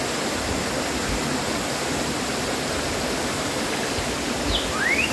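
Waterfall water rushing, a steady even wash of noise. About four and a half seconds in, a short rising whistle-like call sounds over it.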